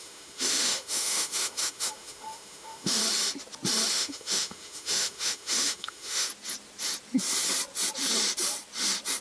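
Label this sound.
breathing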